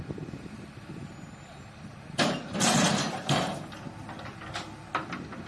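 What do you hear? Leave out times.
Logs dropped from a JCB 3DX backhoe loader's bucket into a steel tractor trolley.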